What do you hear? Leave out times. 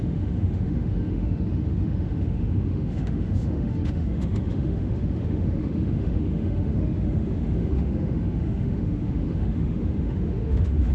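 Cabin noise of an Airbus A320neo landing, heard from inside at a window seat: a steady low rumble of airflow and engines on short final.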